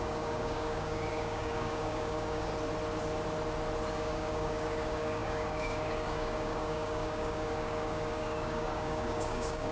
ICE station, Limburg an der Lahn, Deutschland - ambience, high speed train passing-by
Limburg Süd, ICE train station only for high speed ICE trains, two of them passing-by at 300km/h.
(Sony PCM D50)